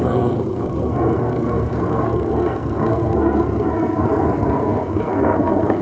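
Learjet business jet passing high overhead: a faint, steady low rumble of its jet engines.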